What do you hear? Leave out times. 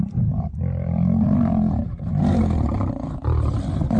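Lion and tiger roaring at each other in a fight.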